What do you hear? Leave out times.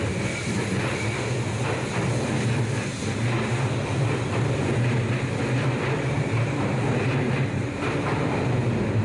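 Hanshin 5001-series commuter train running past at close range.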